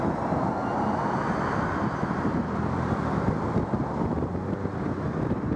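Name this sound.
siren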